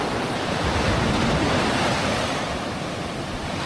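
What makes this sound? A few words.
ocean waves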